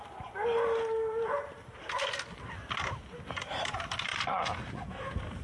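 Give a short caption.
Bite-work scuffle: a Malinois-type dog gripping a jute bite sleeve while the helper wrestles it, with scattered sharp knocks and scuffs.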